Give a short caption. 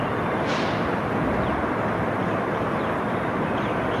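Two distant EMD WDG-4 diesel locomotives running light toward the listener: a steady, even engine rumble, with a few faint bird chirps over it.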